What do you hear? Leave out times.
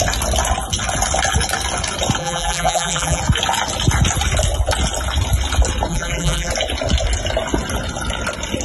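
Water trickling from a stone fountain's spout into its basin: a steady, fairly faint splashing with small drips.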